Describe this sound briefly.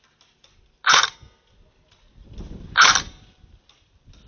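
Airsoft rifle firing single shots.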